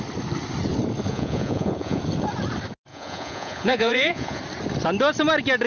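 Water gushing from an irrigation pumpset's hose pipe into a shallow pool, with splashing: a steady rushing noise broken by an abrupt cut about two and a half seconds in. After the cut, high excited voices call out twice over the water.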